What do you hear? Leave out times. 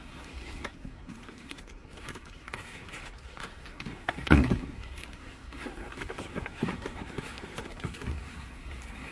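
Cardboard boxes and plastic-wrapped goods being handled and shifted while rummaging through a dumpster: irregular crinkling, rustling and clatter, with a few sharper knocks.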